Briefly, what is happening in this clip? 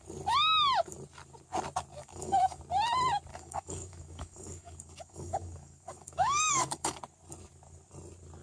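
Three-day-old Siberian kittens mewing while nursing.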